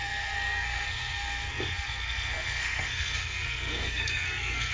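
Handheld electric hair trimmer buzzing steadily as it is run over a nearly bald scalp to shave it down.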